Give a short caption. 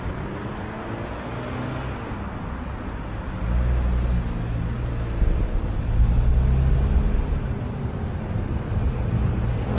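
Car driving on city streets: steady low road and engine rumble with surrounding traffic.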